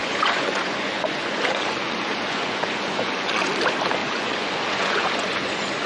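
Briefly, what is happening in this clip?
Steady rush of shallow river water flowing over rocks.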